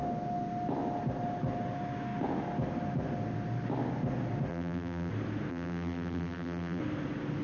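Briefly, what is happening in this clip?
City street ambience: traffic running with the hubbub of people's voices.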